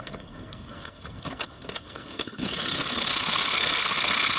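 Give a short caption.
Hand hacksaw cutting aluminium plate clamped in a bench vice, sped up so the strokes run together into a fast, dense rasping. It comes in several stretches that start and stop abruptly, with quieter pauses between cuts.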